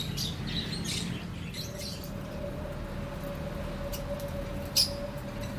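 Budgerigars in an aviary chirping: scattered short high chirps, the loudest about five seconds in, over a steady low hum. A faint steady tone joins about two seconds in.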